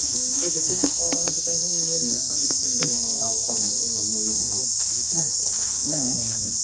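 A chorus of insects keeps up a steady, high-pitched drone without a break.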